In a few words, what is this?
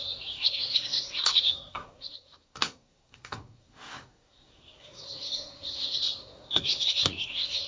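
birds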